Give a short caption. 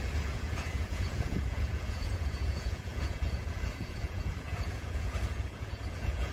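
Passenger coaches of a departing train rolling past on the rails.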